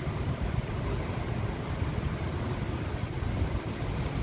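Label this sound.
car horn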